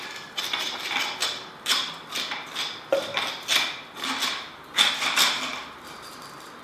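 Hand pepper mill set to a coarse grind, cracking peppercorns in a run of gritty twists at about two a second that stop about six seconds in.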